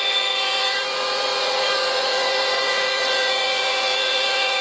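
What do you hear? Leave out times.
DeWalt trim router with a guide bush running steadily as it cuts a dog hole through Baltic birch plywood against a template, with dust extraction drawing through the hole.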